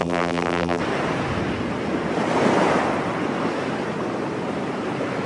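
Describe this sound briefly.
Small ocean waves washing onto a beach.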